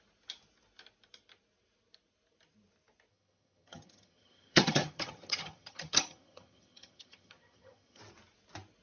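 Screwdriver clicking and scraping against the metal works of an Elna sewing machine being taken apart. Scattered light clicks, with a burst of louder metallic clattering about halfway through.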